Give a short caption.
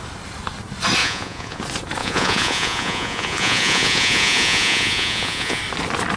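Rustling and handling of an inflatable sleeping pad as it is pressed flat, folded and rolled up, with scattered clicks and taps.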